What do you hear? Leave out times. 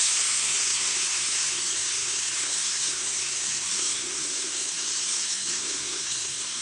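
Chicken with peppers and onions sizzling in a cast iron skillet over a grill fire: a steady hiss, with a few light knocks.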